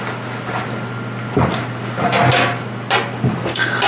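A few faint, short knocks and clunks of things being handled, spread over the second half, the one about two and a half seconds in a little longer than the others.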